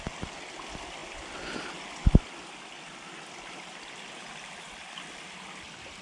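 Soft steady hiss of light rain falling on a calm creek, with a short low double thump about two seconds in.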